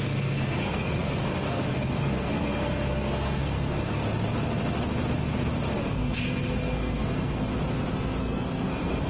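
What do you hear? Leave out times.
Volvo B7TL double-decker bus running, heard from the upper deck.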